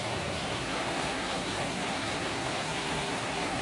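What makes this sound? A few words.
waterfall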